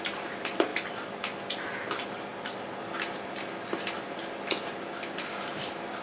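Watermelon being bitten and chewed: irregular wet clicks and smacks of eating juicy fruit, over a faint steady hum.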